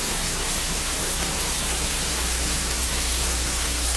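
Steady hiss with a low, even hum underneath: the background noise of the sermon recording.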